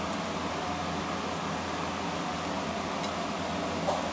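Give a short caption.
Steady droning hum of a ventilation fan, with a few faint ticks over it.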